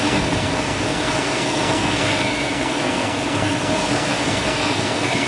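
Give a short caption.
FJ-P1092-3500LX paper tissue maxi-roll and toilet-roll rewinder line with its log saw running: a loud, steady mechanical din with a constant hum through it.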